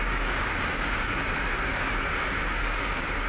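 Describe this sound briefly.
Honda CBF500 motorcycle riding along at road speed: wind rushing steadily over the on-board microphone, with the parallel-twin engine running underneath as a low drone.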